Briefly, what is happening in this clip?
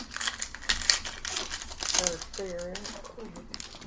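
Foil trading-card pack wrappers crinkling and tearing as packs are opened and cards handled.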